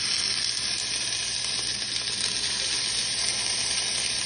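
Marinated pork skewers sizzling on the hot, oiled grill plate of a Ninja Foodi indoor grill: a steady hiss that starts as the meat goes down, with scattered small crackles.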